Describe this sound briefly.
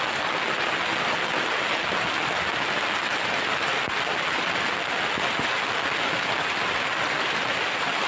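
Steady rain falling, an even hiss with a few sharp ticks scattered through it.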